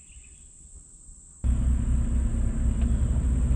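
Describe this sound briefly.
Insects trilling steadily.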